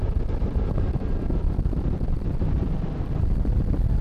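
Strong wind buffeting the microphone on a ship's open deck: a loud, steady, low rumbling blast that cuts in abruptly just after the start.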